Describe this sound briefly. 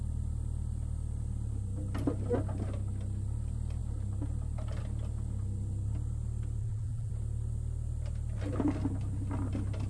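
A motor runs steadily with a low hum, broken by a few sharp knocks.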